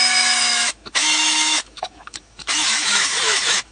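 Electric drill with a larger bit drilling out the mushroomed rivet head on a die-cast toy car's base, run in three short bursts: a steady whine that stops about half a second in, a higher-pitched burst just after, and a rougher, noisier burst about two and a half seconds in.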